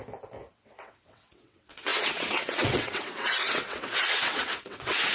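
Rustling and crinkling of a rolled diamond painting canvas and its clear plastic protective film as it is unrolled by hand, in a run of bursts starting about one and a half seconds in.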